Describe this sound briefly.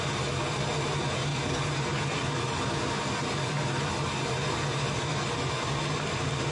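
Steady hiss with a low hum underneath, unchanging in level.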